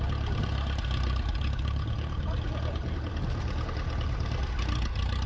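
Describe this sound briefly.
Grey Ferguson tractor's engine running steadily at a low idle while the tractor creeps along.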